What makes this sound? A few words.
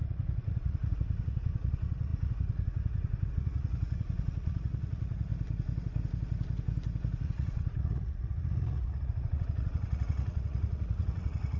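ATV engine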